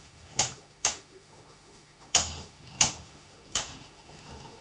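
Two Beyblade Burst spinning tops whirring faintly in a plastic stadium and clacking sharply as they collide, six clacks at uneven intervals.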